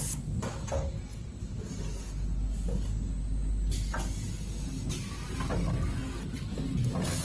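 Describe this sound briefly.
XY GU 27B two-head napkin packing machine running: a steady mechanical hum with scattered clacks and knocks from its moving parts.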